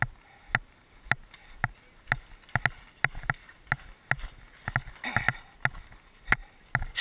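Footsteps crunching in snow at a walking pace, about two steps a second.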